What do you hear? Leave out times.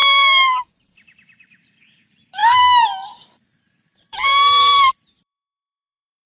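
Raccoon calling.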